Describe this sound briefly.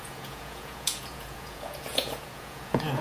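Close-miked eating of ramyun noodles.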